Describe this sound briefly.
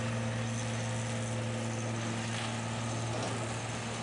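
Police water-cannon truck (TOMA) running its engine and water pump at steady high revs, a constant low hum, with the hiss of its water jet spraying.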